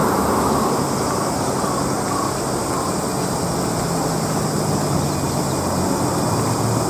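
Steady outdoor ambience of insects chirring in the grass, with a faint low hum that grows a little stronger in the middle.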